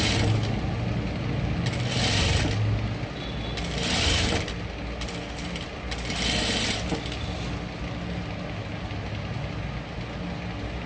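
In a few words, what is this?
sewing machine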